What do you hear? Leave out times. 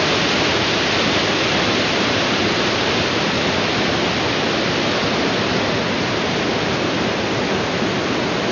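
Steady rush of white water from Sol Duc Falls and the Sol Duc River pouring over rocks.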